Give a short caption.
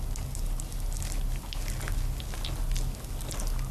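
A knife cutting down through a baked grated zucchini and potato cake, its crisp crust crackling in many small sharp crunches.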